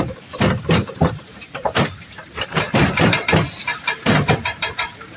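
Paratha dough being slapped, tossed and rolled out with a wooden rolling pin on a stainless-steel counter: a run of sharp, irregular slaps and knocks.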